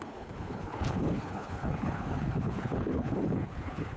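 Wind buffeting the microphone, getting louder about a second in, over the running of an ambulance van passing on the road. No siren is heard.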